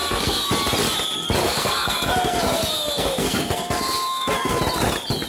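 Consumer fireworks going off in quick succession: a dense run of bangs, pops and crackling, with shrill whistles that keep sliding down in pitch, several a second apart.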